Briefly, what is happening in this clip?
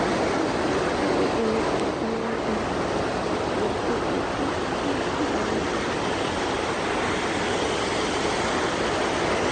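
Water rushing through the dam gate past a wrecked barge.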